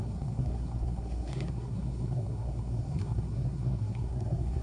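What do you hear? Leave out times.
A steady low rumble, with faint, scattered crisp clicks of a small tortoise biting and tearing romaine lettuce.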